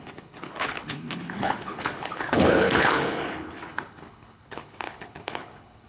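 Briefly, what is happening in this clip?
Scattered knocks and thuds of a stool and microphone stand being bumped and knocked over.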